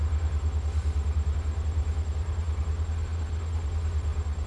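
A low, steady electrical hum with a fast flutter in its level, from the powered-up tube amplifier test bench.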